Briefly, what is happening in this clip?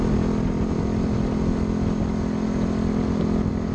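Coleman CT100U mini bike's Predator 212 Hemi single-cylinder engine running under way.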